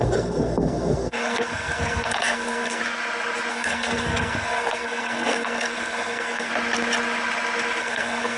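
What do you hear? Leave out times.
Knife clicking and tapping on a cutting board in scattered, irregular strokes as raw turkey breast is trimmed of sinew, over a faint steady hum.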